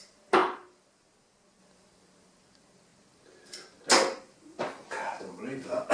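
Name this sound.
darts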